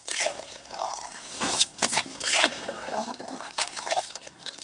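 Slush and broken ice being stirred and scooped out of a freshly drilled ice-fishing hole with a stick: wet sloshing broken by irregular sharp scrapes and clinks of ice.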